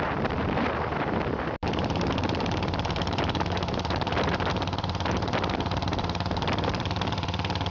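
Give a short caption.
Royal Enfield motorcycle's single-cylinder engine running steadily on the move.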